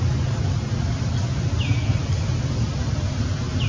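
A steady low rumble, with two short high squeaks that fall in pitch, about two seconds apart.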